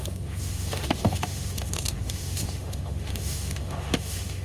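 Cats chewing and crunching crispy fried fish, with irregular sharp crunches and clicks as they bite and pull at it on a metal tray.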